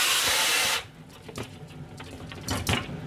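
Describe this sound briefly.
Kitchen tap running into a stainless steel bowl as sardines are rinsed by hand.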